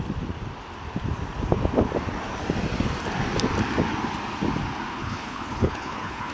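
Rushing wind buffeting the microphone on a road bike during a fast downhill run, with a steady roar of air and frequent low thumps from gusts.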